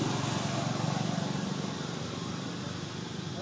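A distant motor vehicle's engine running as a steady low rumble that slowly fades, with one short chirp about three and a half seconds in.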